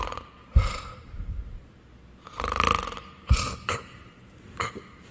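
A man doing a playacted snore twice, about three seconds apart, each rasping snore followed by a short sharp puff of breath.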